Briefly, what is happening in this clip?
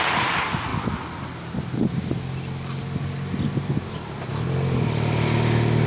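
A motor vehicle passing on the wet road: its engine and tyre hiss swell to a peak and fade away.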